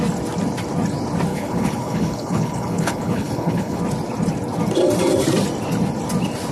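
Small paint roller being worked through wet black paint in a tray, a wet, liquid rolling sound that pulses evenly, about three times a second. About five seconds in there is a louder knock as a glass aquarium tank is handled on the plywood board.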